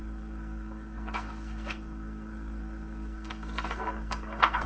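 Steady low electrical hum with a few brief, soft rustles and clicks, most of them bunched together in the last second or so.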